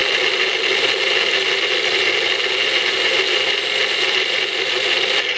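Electric mini food chopper running steadily as its blade chops parsley and garlic cloves. Near the end it is released and the motor winds down with a falling whine.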